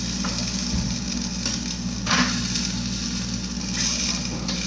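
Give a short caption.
Omelette frying in an oiled non-stick pan.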